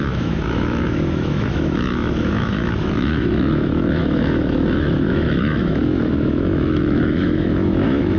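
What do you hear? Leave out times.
Off-road dirt bike engine ridden hard on a trail, running without a break, its note rising and falling with the throttle.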